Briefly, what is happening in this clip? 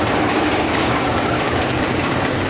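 Class 33 diesel locomotive passing close by with a train of coaches, its engine running steadily under the wheel noise, with the wheels clicking over rail joints.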